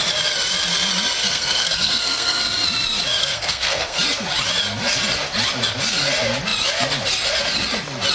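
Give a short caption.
Small electric motor and gearbox of a 1980s Tandy radio-controlled pickup truck whining as it drives, the pitch repeatedly rising and falling with the throttle.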